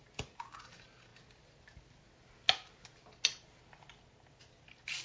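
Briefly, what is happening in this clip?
A handful of light, sharp clicks and taps.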